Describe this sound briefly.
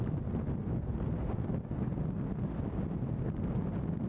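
Steady engine, tyre and wind noise of a car cruising at a constant speed, heard from inside the car.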